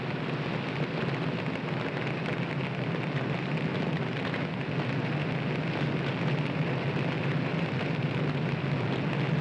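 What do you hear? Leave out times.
Wildfire burning through grass and timber.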